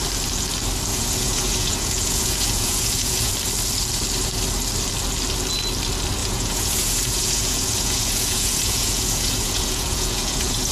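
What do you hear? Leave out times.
Garlic butter sizzling and frying in a stainless steel pan, pushed around with tongs.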